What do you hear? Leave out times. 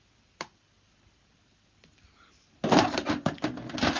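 Plastic wrestling action figures being handled and knocked against a toy wrestling ring.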